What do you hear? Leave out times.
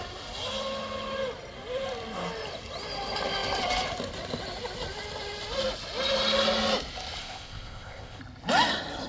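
Deltaforce Vortex 34 RC hydroplane running a pass on the water. Its motor's pitch shifts up and down with the throttle.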